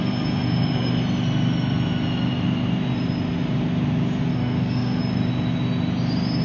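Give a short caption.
Delhi Metro train heard from inside the coach: a steady low running hum.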